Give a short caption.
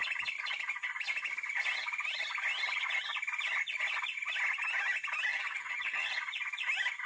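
Cucak ijo (greater green leafbird) calls in a bird-trapping lure track: a dense, unbroken chatter of rapid high notes.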